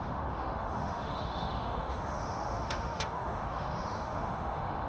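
Woodland ambience: a steady noisy background with small birds chirping now and then, and two light clicks in quick succession about three seconds in.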